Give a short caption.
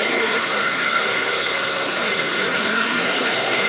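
Ventrac 4520Z's diesel engine running steadily at working speed, driving the KC180 stump grinder wheel as it cuts into a stump.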